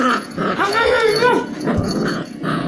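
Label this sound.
dog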